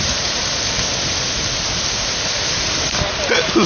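Steady noise of a nearby wildfire burning through dry grass and trees, with two short voice sounds near the end.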